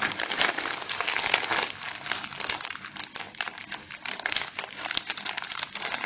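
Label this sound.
plastic bag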